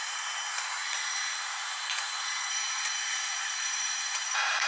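Braun Silk-expert Pro 5 IPL hair-removal device running with a steady fan whir and a few faint high tones, with sharp clicks as it flashes on the skin. The whir gets louder about four and a half seconds in.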